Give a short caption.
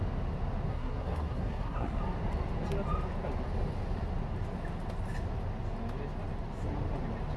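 Running noise inside a JR West 223-1000 series electric train at speed: a steady low rumble of wheels on rail.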